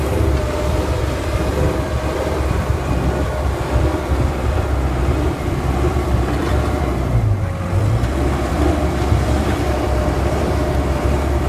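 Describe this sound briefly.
Komatsu PW160-7 wheeled excavator's diesel engine running steadily, with a steady whining tone over the low engine drone.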